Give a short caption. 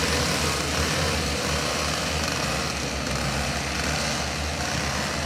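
Engines of a pack of racing karts buzzing together as they race around the circuit.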